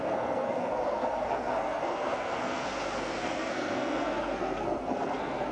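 Tatra 815 Dakar rally truck's diesel engine running hard under load as the truck drives over rough quarry ground, a loud steady drone.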